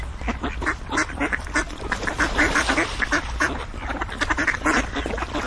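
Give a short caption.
A flock of ducks quacking: many short calls overlap without pause.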